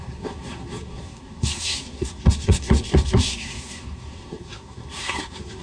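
Cotton swab dampened with rubbing alcohol scrubbing dried glue off the rim of a glass plate: faint scratchy rubbing in short strokes. About halfway through comes a quick run of about six low knocks, the loudest part.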